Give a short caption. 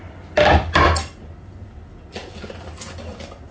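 Kitchen knife cutting bell peppers on a cutting board.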